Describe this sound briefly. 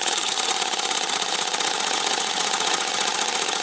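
Hand-held electric starter spinning the tiny single-cylinder gasoline engine (3/8" bore, 1/2" stroke) of a model locomotive, cranking in repeated surges.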